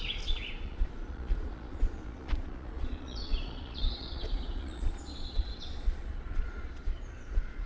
near small pond, Piramida, Maribor - walk for Diana and Actaeon
deer, crows, summer solstice morning